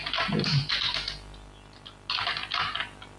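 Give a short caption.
Computer keyboard typing in quick bursts.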